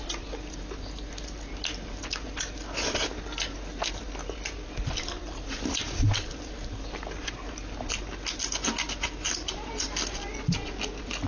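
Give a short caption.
Close-miked eating sounds: irregular crunching and chewing, along with fingers working rice and fish curry.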